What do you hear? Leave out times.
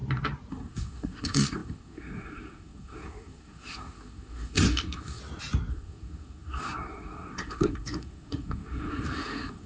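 Plastic building bricks being handled and pressed together.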